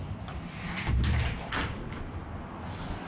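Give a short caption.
A storage closet door being handled and pulled shut by its knob.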